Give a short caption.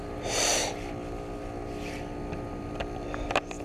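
Outdoor heat pump units running: a steady hum of compressors and condenser fans holding several constant pitches.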